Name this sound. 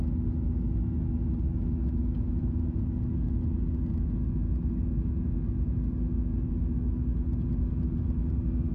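jet engine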